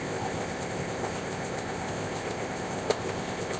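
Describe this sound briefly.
Steady machine-like hum over a constant noisy background.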